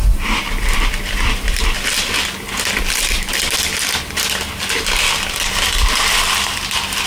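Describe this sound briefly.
The plastic inner bag of a single-serve Rice Krispies box crinkling in irregular bursts as it is torn open and handled, with dry cereal poured from it and crunched.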